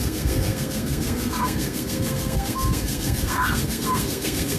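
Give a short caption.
A person rubbing the palms of both hands together, a steady dry rubbing that goes on throughout.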